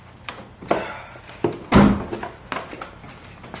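An interior door being handled: a string of clicks and knocks, with one heavy thump about two seconds in.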